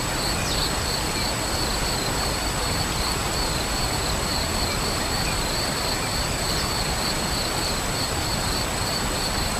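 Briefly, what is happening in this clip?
Shallow river running over stones, a steady even rush of water. A continuous high, fast-pulsing chirping and a thin steady high tone run over it, with a few faint short chirps.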